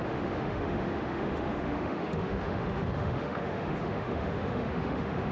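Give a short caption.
Ocean surf breaking and washing in steadily, with wind noise on the microphone.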